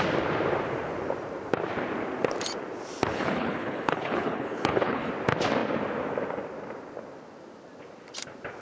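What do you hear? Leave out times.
Aerial fireworks display: shells bursting in quick succession with crackling.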